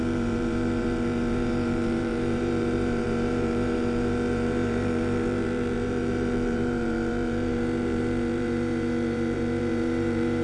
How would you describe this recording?
Ventilation extractor subtly changing pitch in the breeze.